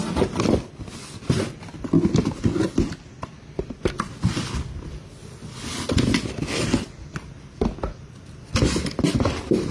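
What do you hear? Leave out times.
Sealed trading-card hobby boxes being pulled out of a cardboard shipping case and set down one on another: irregular knocks, scrapes and rustles of cardboard handling.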